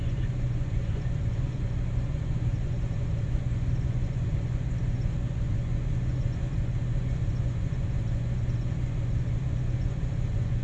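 Heavy diesel engines of a Cat 6020B hydraulic mining shovel and a Cat 777E haul truck running together, a steady low drone with no distinct knocks, as the shovel digs and swings a load.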